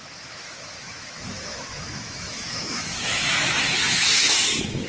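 Ocean surf breaking on a rocky shore: a steady wash of sea, then low rumbling as a wave builds from about one and a half seconds in and crashes with a loud hiss of spray a little before halfway through the second half, stopping suddenly near the end.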